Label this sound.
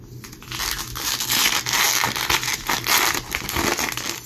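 foil wrapper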